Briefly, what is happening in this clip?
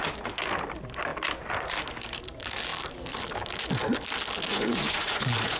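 Dominoes shuffled face down on a wooden table by hand: a dense, continuous clatter of tiles clicking and sliding against each other.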